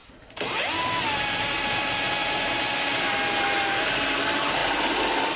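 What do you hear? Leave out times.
Cordless drill/driver driving screws into a plywood box: the motor runs in short trigger bursts.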